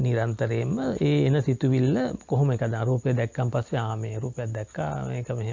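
A man talking without a break in a sermon-style monologue in Sinhala, close to a clip-on microphone.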